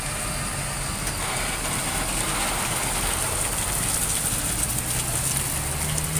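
Diesel container truck pulling away at low speed: the engine runs steadily under road and trailer rumble, its note climbing a little about two thirds of the way in.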